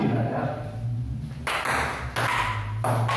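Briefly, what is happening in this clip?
A table tennis rally.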